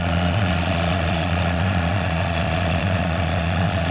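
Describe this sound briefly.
CLAAS combine harvester harvesting ripe rice, its engine and threshing machinery running with a steady, unchanging drone.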